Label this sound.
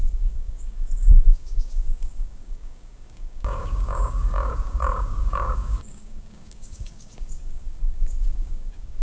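bird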